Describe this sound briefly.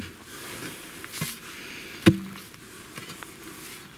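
Steel digging bar jabbed again and again into the bottom of a post hole in hard, stony ground, giving an irregular run of sharp metallic strikes and thuds.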